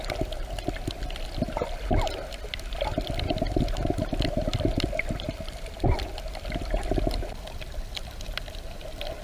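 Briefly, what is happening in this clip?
Water heard from a camera held underwater: a steady, muffled wash of moving water with many faint scattered clicks. A few sharper knocks stand out.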